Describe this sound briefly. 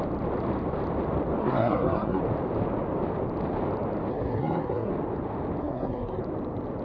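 A scooter horn honked repeatedly over the steady wind and road noise of riding.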